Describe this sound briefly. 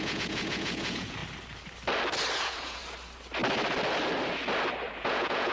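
Battle gunfire on a 1960s TV war drama's soundtrack.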